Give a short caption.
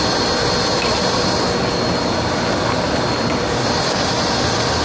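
Wet/dry shop vacuum running with a steady rush of air and a thin high whine.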